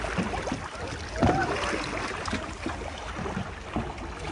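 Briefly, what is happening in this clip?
Open-air river ambience: a steady rush of wind and water as kayakers paddle past on the river.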